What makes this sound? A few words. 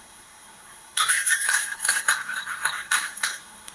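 spoon and bowl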